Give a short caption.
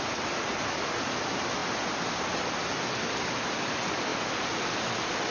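Heavy rain pouring steadily, a dense, even hiss with no let-up.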